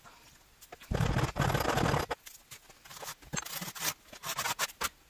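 Wide steel putty knife scraping excess molding sand off the top of a filled sand-casting flask: a loud stretch of rasping about half a second in, then lighter, intermittent scrapes of the blade over the sand and the flask's rim.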